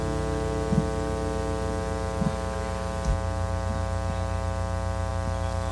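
A steady electrical hum with a buzzy row of evenly spaced overtones and a few faint clicks, cutting off abruptly into dead silence near the end.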